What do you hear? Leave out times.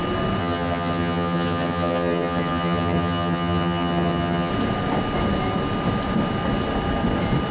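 New York City Subway C train pulling out of a station and running through the tunnel, heard from inside the car.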